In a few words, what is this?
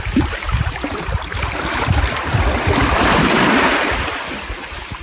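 sea waves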